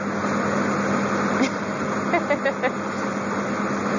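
Steady mechanical drone with a low hum from the airport cargo-loading machinery, with a few brief squeaks or voices about two and a half seconds in.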